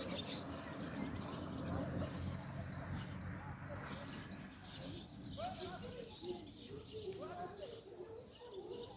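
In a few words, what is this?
baby bird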